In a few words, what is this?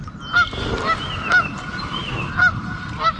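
goose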